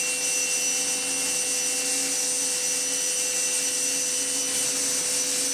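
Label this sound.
machine spindle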